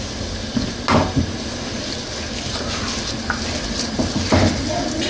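Rice grains swept off a steel plate into a pot of boiling water, the plate knocking against the aluminium pot's rim a few times, with the water bubbling throughout.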